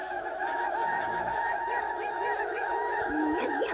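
A dense, continuous chorus of many birds calling at once, starting abruptly and cutting off after about four seconds.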